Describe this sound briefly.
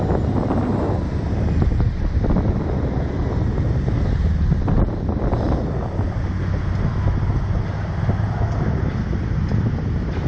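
Steady rush of wind buffeting the onboard camera's microphone as the Slingshot ride capsule swings through the air.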